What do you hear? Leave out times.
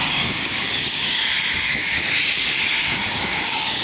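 Jet noise from a Eurofighter Typhoon's twin EJ200 turbofans running on the ground, loud and steady, with a thin high whine over it. The noise changes abruptly a couple of times.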